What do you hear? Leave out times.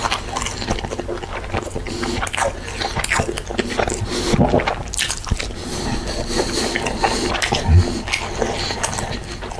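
Close-miked eating sounds of a man chewing food: irregular sharp mouth clicks and smacks throughout.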